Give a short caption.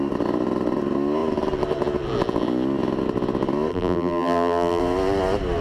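Dirt bike engine heard from the rider's helmet, revving up and down continuously while it climbs a rocky hill trail.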